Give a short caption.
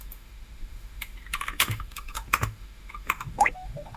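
Typing on a computer keyboard.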